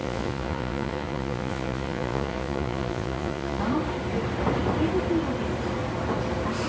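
Tobu 9000 series electric train running through a subway tunnel, heard from inside the passenger car: a steady rumble of wheels and running gear with a held hum. Tones slide up and down about halfway through and again near the end.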